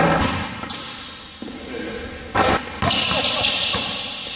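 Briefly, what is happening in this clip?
Basketball bouncing on a hardwood gym floor, a few separate bounces ringing with echo in a large empty gym.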